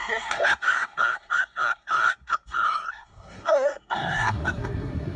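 A person giving a rapid series of short, high-pitched shrieks, about three or four a second. About four seconds in they cut off and a steady low rumble of a car's cabin takes over.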